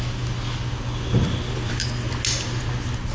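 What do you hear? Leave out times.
Scattered metallic clicks and knocks of hand tools on a steel hydrant extension stem and its spider coupler as the fitting is tightened, over a steady low hum.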